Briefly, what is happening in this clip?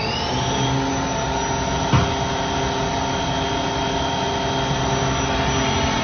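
Haas EC-1600 horizontal machining center running, a high motor whine over several steady lower hums.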